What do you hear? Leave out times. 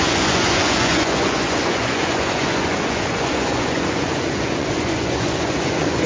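Steady rush of a shallow rocky stream, water pouring over and between stones in small cascades.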